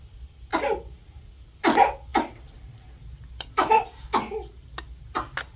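A person coughing repeatedly, a string of short coughs, some in quick pairs, with a few brief clicks in between.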